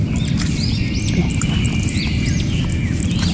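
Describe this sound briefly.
Small creatures calling in a wet field.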